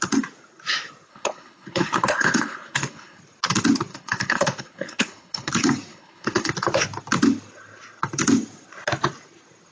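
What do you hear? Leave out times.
Typing on a computer keyboard: quick runs of key clicks with short breaks.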